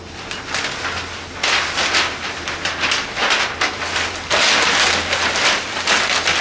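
Newspaper pages rustling and crinkling as they are folded and handled, starting about half a second in and loudest about four and a half seconds in.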